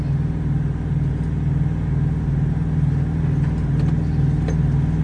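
A steady low engine drone with a faint regular throb, like a diesel idling close by, with a few light clicks about two-thirds of the way through.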